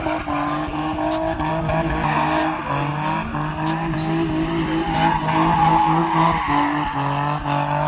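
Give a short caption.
Infiniti G35's 3.5-litre V6 held at high revs while the car drifts in tight circles, tyres squealing over the engine note.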